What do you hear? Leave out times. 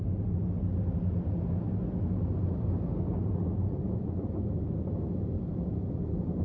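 Car wash tunnel dryer blowers running, a loud steady rush of air heard from inside the car as it passes beneath them.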